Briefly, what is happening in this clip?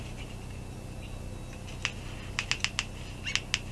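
Black-billed magpie chattering: short, harsh notes, some in quick runs of four or five and some single and louder, faint against a steady background hiss.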